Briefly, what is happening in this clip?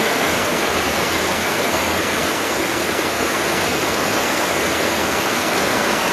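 Heavy rain pouring down in a steady, dense downpour: an even hiss with no breaks or changes.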